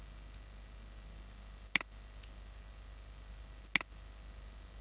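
Two sharp computer mouse clicks about two seconds apart, over a low steady hum.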